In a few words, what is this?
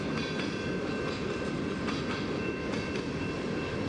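freight train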